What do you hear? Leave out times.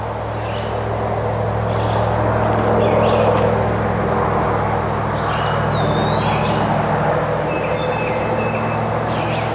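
Songbirds singing in spring woodland: many short chirping and whistled phrases, repeated all the way through, over a steady low hum.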